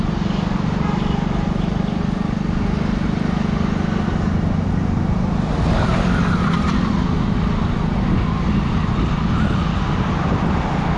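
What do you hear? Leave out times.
Motorcycle engine running steadily at cruising speed, with road and wind noise.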